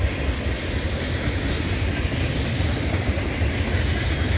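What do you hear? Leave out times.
Freight cars of a long freight train rolling past at track speed: a steady rumble and clatter of steel wheels on the rails.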